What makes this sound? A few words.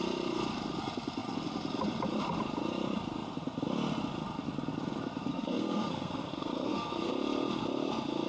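dirt bike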